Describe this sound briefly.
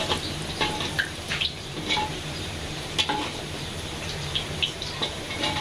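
Piyaju, lentil and onion fritters, deep-frying in hot oil with a steady sizzle. A metal spatula scrapes and taps against the pan now and then as it turns them.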